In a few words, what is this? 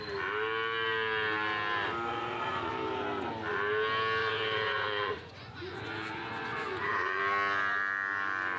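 cattle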